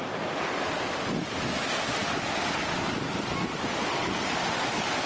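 Surf washing onto a sandy beach in a steady rush, with wind blowing across the microphone.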